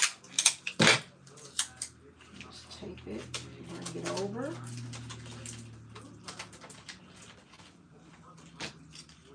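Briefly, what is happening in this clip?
Hands tucking packaged snacks and a drink pouch into a plastic Easter basket: scattered sharp clicks, taps and crinkles of plastic packaging.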